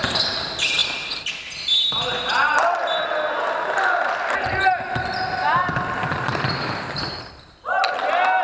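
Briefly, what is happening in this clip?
Indoor basketball game in play: a basketball bouncing on the sports-hall floor, mixed with players' shouts and calls on court.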